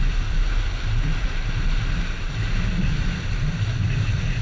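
Wind buffeting an action camera's microphone over the steady rush of water spraying past an inflatable banana boat towed at speed across the sea.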